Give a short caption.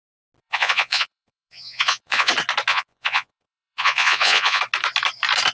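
Computer keyboard typing: quick runs of keystrokes with short pauses between them, about six runs in all.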